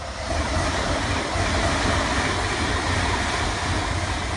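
A train passing: a steady rushing rumble that builds over the first second, holds, then cuts off abruptly near the end.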